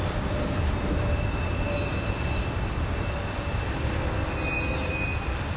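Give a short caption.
Union Pacific autorack freight train rolling past, its wheels giving a steady loud rumble on the rail.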